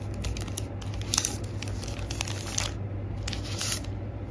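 Foil trading-card pack wrappers crinkling and crackling as they are handled and shuffled, in short bursts, over a faint steady low hum.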